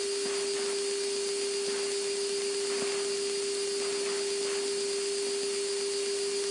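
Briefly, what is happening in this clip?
A steady electrical hum at one unchanging mid pitch over faint hiss, heard on the airliner's cockpit radio/intercom audio feed between transmissions. It is typical of the aircraft's 400-cycle AC power leaking into the audio line.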